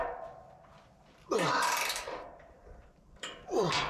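Wrench turning a bolt that is being forced through slightly misaligned holes in a steel frame rail: three short rasping, creaking strokes of metal on metal, near the start, about one and a half seconds in and near the end, the middle one the loudest. The bolt's threads are being used to draw the steel into line.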